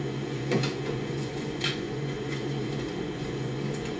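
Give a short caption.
Steady low hum of room noise, with three faint clicks.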